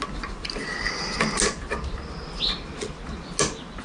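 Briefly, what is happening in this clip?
Small clicks and ticks of hydraulic cylinder seal parts being handled and fitted by hand.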